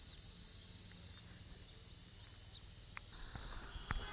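Steady, unbroken high-pitched chorus of insects shrilling, with a short thump near the end.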